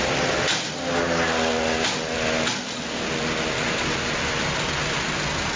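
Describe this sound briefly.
Diesel engine of a Mitsubishi Fuso Canter light dump truck running, its revs rising and falling a few times while the tipper body comes down after dumping stone and the truck creeps forward.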